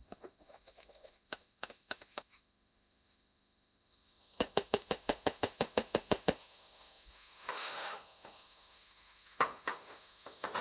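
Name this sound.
griddle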